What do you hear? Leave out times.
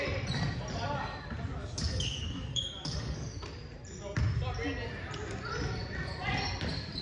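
Basketball being dribbled on a hardwood gym floor, its repeated bounces echoing in the hall, under indistinct voices of players and spectators.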